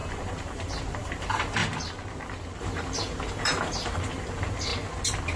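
A pot of lentils and vegetables boiling vigorously: a steady low rumble with a few sharp pops from bursting bubbles, the loudest about two seconds in and just under four seconds in.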